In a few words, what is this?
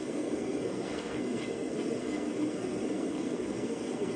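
hammer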